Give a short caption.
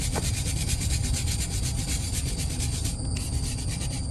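Steel wire brush scrubbing a greasy metal motorbike part over a basin of water, a fast, scratchy rubbing with a few sharp clicks of metal.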